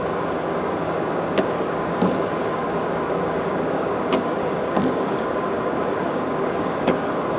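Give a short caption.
Car driving on an expressway, heard from inside the cabin: steady tyre and road noise.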